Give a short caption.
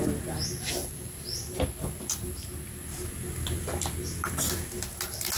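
Wet mouth sounds of sucking and chewing the pulp-coated seeds of a fresh ripe cacao pod: scattered small clicks and smacks.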